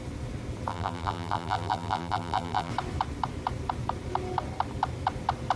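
Hamster squeaking a rapid, even run of short high 'kyu kyu' chirps, about four to five a second, starting about a second in.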